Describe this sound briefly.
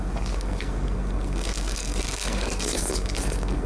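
A person biting into and chewing a piece of fried chicken, the meat wrapped in its own skin.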